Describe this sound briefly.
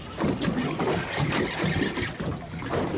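Water slapping irregularly against the hull of a small drifting boat, with a few sharper knocks among the lapping.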